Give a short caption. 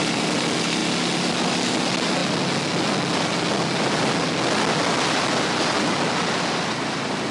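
Wind rushing over the microphone of a moving motorcycle, with the engine's steady hum underneath.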